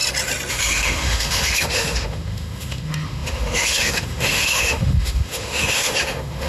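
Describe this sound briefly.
Scale RC Land Rover Defender D90 crawler's small electric motor and gearbox whirring in stop-start bursts as the throttle comes on and off, with its tyres scraping and churning through mud and loose dirt.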